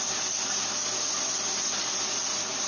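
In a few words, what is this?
aerosol spray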